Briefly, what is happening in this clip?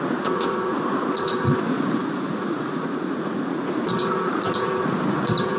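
Computer mouse clicking: about a dozen sharp clicks in two groups, several in quick pairs, over a faint steady hum.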